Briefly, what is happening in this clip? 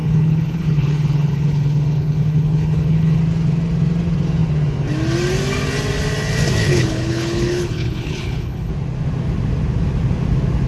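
Cars' engines heard from inside a moving car's cabin: a steady low drone with engine notes rising and falling as the cars ahead rev up and ease off.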